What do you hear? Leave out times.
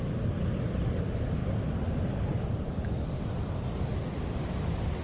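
Steady rush of fast river water running over rocks below a dam spillway, mixed with wind buffeting the microphone.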